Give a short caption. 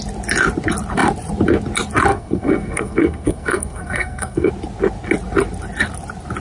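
Close-miked chewing of dry edible clay: a run of sharp crunches and mouth clicks.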